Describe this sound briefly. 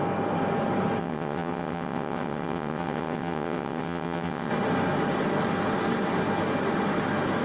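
Cabin noise of an E3-series shinkansen train rolling slowly into a station platform: a steady low rumble with thin, steady whining tones over it and a few short clicks.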